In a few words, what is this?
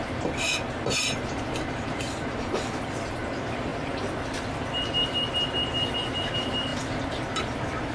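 cleaver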